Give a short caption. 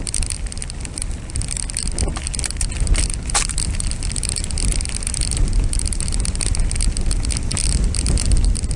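Mountain bike riding a rough dirt track: tyres crunching over the ground and the bike rattling in quick clicks, with wind buffeting the microphone.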